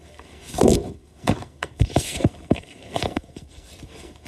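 Airsoft rifle being cocked by hand: a run of sharp clacks and knocks from its mechanism and body being worked, loudest about a second in and again about two and a half seconds in.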